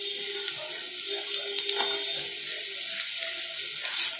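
Sliced onion frying in hot oil in a nonstick pan: a steady sizzling hiss with light crackles.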